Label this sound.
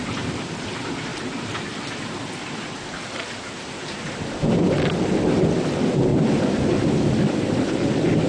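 thunderstorm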